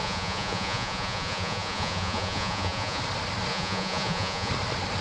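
Water pouring from a PVC pipe onto a homemade water wheel and splashing into a shallow creek: a steady rushing noise, with a faint low hum underneath.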